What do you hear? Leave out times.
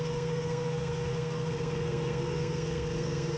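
Electric motors and 7-inch props of a TBS G2 long-range FPV quadcopter cruising, heard from the onboard camera: a steady hum of several close tones whose pitch shifts slightly a few times as the throttle changes.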